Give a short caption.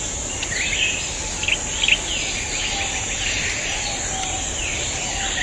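Outdoor ambience of many birds chirping, over a steady high-pitched insect drone.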